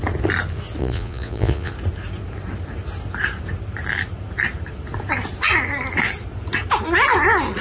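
A pug puppy and a corgi play-fighting, with snuffles, mouthing and small clicks of teeth, and a wavering play growl about three quarters of the way through.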